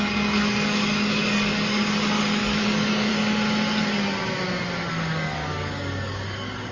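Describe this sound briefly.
Breville centrifugal juicer's motor running while celery and greens are fed through it.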